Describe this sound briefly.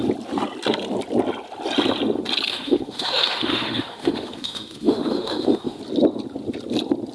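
Choppy sea water sloshing and lapping against a small outrigger boat's hull, a steady rushing noise broken by frequent slaps.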